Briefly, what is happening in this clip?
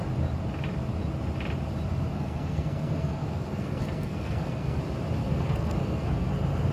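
Cabin noise inside a moving bus.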